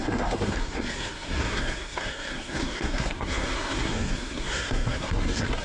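Mountain bike riding fast down a rough dirt trail: wind rushing over the microphone and tyre rumble, with frequent knocks and rattles from the bike over the rough ground.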